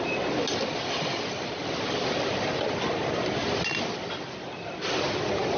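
Stainless-steel tongs and a soup ladle clinking against porcelain bowls and a steel soup pot: a handful of sharp, separate clinks, the loudest a ringing double clink a little past halfway, over a steady background hum.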